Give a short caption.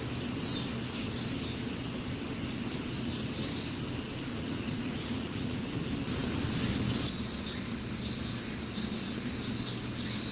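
Chorus of summer-evening insects, crickets or similar, as a steady high-pitched trill.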